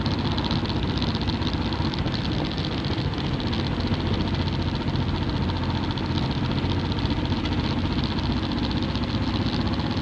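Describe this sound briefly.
Motorcycle engine running steadily at cruising speed, mixed with continuous wind and road noise, heard from the bike being ridden.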